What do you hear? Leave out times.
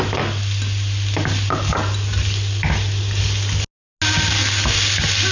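Julienned carrots and zucchini sizzling in a nonstick wok while being stirred with a wooden spatula, with scattered scrapes and taps of the spatula against the pan.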